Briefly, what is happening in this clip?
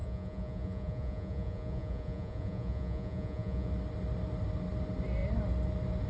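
Jet airliner cabin noise while taxiing after landing: a steady low rumble with a steady engine hum, slowly growing louder.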